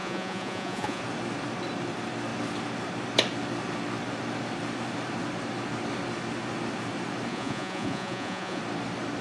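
Steady hum of kitchen ventilation, with one sharp click about three and a half seconds in.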